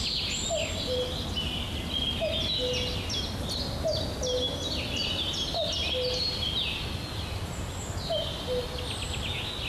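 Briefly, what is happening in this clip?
Ambient field recording of many birds singing and chattering over a low, steady rumble.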